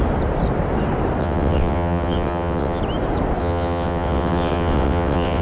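Outdoor ambience: scattered small bird chirps and whistles over a steady low rushing noise.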